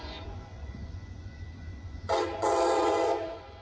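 Metra diesel locomotive's multi-chime air horn sounding from an approaching train: a short blast about two seconds in, then a longer blast that ends shortly before the close, with the fading tail of an earlier blast at the start. A low steady rumble lies underneath.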